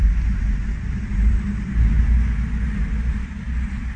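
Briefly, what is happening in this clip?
Motorcycle engine running with a low, uneven rumble.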